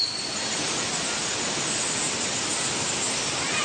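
Cave stream water rushing steadily over and between boulders. A brief high whistle-like tone sounds at the very start.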